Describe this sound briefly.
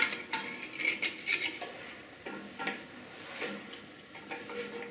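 Copper refrigeration pipe fittings being handled and pushed together by hand: scattered light metallic clinks and taps with handling noise between them.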